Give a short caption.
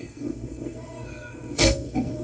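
Three sharp clicks.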